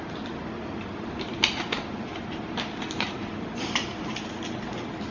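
Plastic water bottle being handled and its cap screwed back on: a few light clicks and crinkles over a steady low hum.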